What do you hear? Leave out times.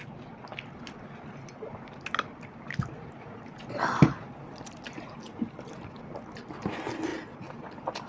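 Close-up eating sounds of water-soaked rice (pakhala) eaten by hand: wet squishing as fingers mix and scoop the rice in its water, with chewing and scattered small clicks.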